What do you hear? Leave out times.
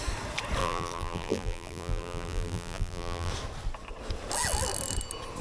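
Rod and reel handling noise from an angler playing a hooked carp from the bank: irregular clicks and rustles.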